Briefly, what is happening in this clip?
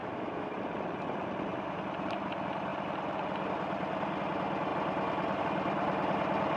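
Buell XB9SX's air-cooled V-twin engine heard from the bike while riding.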